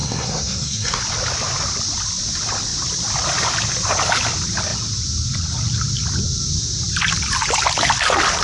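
Water splashing and sloshing beside a small boat in irregular bursts, the loudest near the end, over a steady high-pitched drone.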